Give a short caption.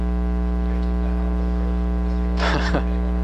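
Steady electrical mains hum with many evenly spaced overtones, running under a pause in a lecture recording.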